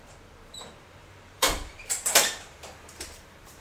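A room door being opened and shut, heard as two loud, sudden bangs about one and a half seconds in, the second the louder.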